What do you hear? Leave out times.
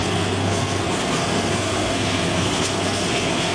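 Roller conveyor line running with cardboard boxes riding over the rollers: a steady mechanical rattle with a constant low hum and many small clicks.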